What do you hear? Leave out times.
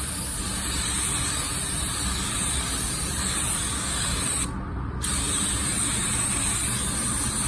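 Iwata spray gun spraying waterborne paint with its air pressure set just below 15 PSI: a steady, even hiss of air and atomised paint.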